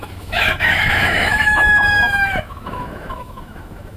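A rooster crowing once: a single call lasting about two seconds, starting about half a second in.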